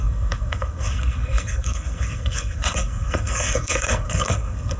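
Folded printer paper being handled, faintly rustling and crinkling. A few sharper crackles and a short rustle come between about three and four and a half seconds in.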